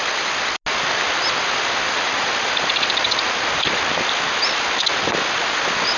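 Steady camera-trap microphone hiss that drops out for an instant about half a second in, then faint rustling and a scatter of sharp clicks in the grass as two Eurasian otters move close to the camera, with a few very short, high chirps.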